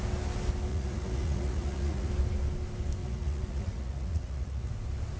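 Staten Island Ferry underway: a steady low rumble with an engine hum. Near the end it changes abruptly to a brighter rush of churning wake water and wind.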